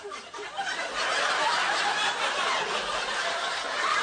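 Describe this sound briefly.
Studio audience laughing.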